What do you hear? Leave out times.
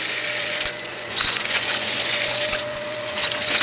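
Shark Navigator upright vacuum running on a shaggy rug, its brushroll picking up small hard debris that crunches and rattles up through the nozzle in a stream of clicks over the steady motor.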